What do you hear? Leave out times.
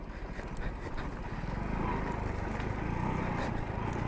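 Hero Splendor motorcycle's single-cylinder four-stroke engine running at low revs on a rough off-road trail, with scattered knocks from the bike jolting over stones.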